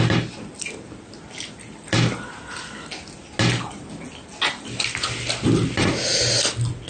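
Sounds of eating at a table: about five short knocks and clinks of plates, bowl and spoon, with quieter mouth sounds of chewing between.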